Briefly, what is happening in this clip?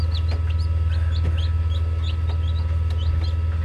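Newly hatched chicks peeping in short high cheeps inside a Hovabator egg incubator, over the incubator's steady hum.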